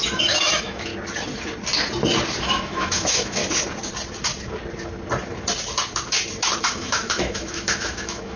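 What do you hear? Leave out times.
Plates, bowls and spoons clinking and clattering in quick irregular clusters as pani puri is filled with potato and pani and eaten at speed.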